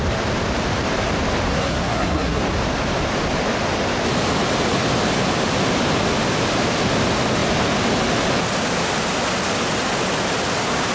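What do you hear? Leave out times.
Rushing water of river cascades and waterfalls, a steady, even rush that changes level and tone abruptly a few times as the shots change.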